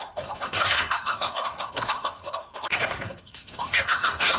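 Domestic hen squawking and clucking loudly and harshly in agitated runs, with short breaks about three seconds in: a mother hen's defensive outburst as she attacks a cobra.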